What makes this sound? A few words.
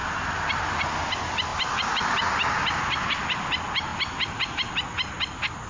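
shorebird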